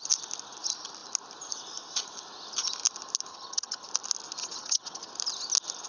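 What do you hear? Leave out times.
Small birds chirping and calling in quick, high notes, with sharp clicks from a hawfinch cracking sunflower seeds in its beak.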